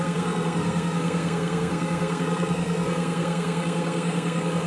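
Wood lathe running steadily, a constant motor hum with a faint hiss.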